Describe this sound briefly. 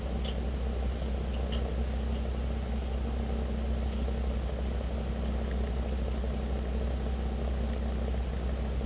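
Steady low rumble of a car's engine and road noise inside the moving car, as picked up by a dashcam's built-in microphone.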